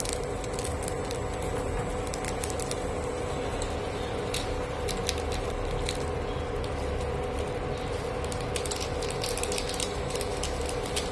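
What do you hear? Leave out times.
Scattered light clicks and crackles over a steady low hum, from a pan of instant noodles in broth being prepared.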